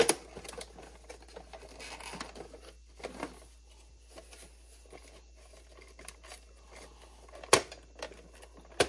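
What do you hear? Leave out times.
Hard plastic casing of a Keurig K-Supreme coffee maker being wiggled and flexed by hand, giving a handful of sharp plastic clicks and knocks with light rubbing and handling noise in between.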